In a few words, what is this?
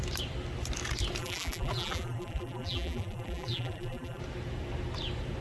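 chewing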